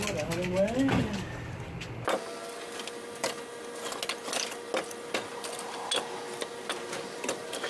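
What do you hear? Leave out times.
Firewood pieces knocking and clattering as they are lifted and shifted off a woodpile.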